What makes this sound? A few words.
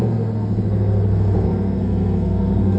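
truck exhaust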